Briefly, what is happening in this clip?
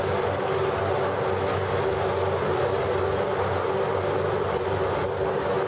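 AugustaWestland AW139 helicopter running on the ground with its twin turboshaft engines and rotors turning, a steady turbine whine with a thin high whistle over a low rotor hum.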